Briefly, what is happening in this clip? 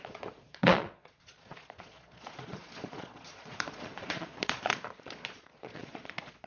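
Gift bag and wrapping paper crinkling and rustling as they are handled, in irregular spells.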